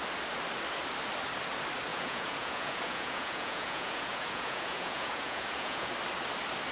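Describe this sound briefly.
Steady, even hiss that holds at one level throughout, with no other distinct sound.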